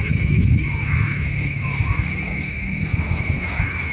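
Rural outdoor ambience: a steady high-pitched insect drone with faint crow caws now and then, and a short low rumble of wind on the microphone about half a second in.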